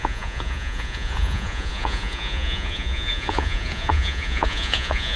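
Irregular knocks and clunks of boots and kit against the armoured roof and hatch of a Humvee as men move about on it and climb down, over a low steady rumble.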